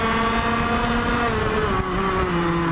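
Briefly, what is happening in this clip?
IAME KA100 single-cylinder two-stroke kart engine running at racing speed.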